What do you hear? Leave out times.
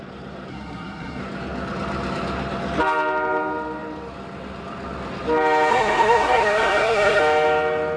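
Train horns sounding several multi-tone chord blasts.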